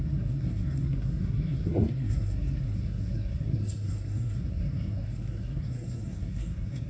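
1961 Buick Electra 225's 401 Nailhead V8 idling, a steady, even low rumble.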